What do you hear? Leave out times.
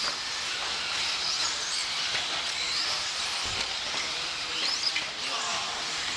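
Electric 1/10-scale 2WD RC buggies racing on a dirt track: a steady high whine of their motors that rises and falls as they accelerate and brake, over a hiss of tyres on the dirt.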